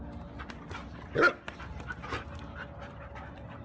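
A dog gives one short, loud bark about one and a half seconds in, followed by a few softer short sounds.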